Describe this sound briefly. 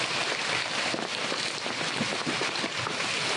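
Steady rain falling on the forest floor and tarp.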